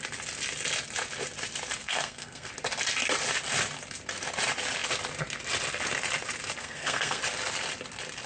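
Thin clear plastic packaging crinkling and crackling as a pack of handmade nails is handled and opened, with a few sharper crackles one and a half to three and a half seconds in.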